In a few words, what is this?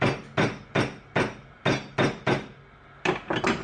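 hammer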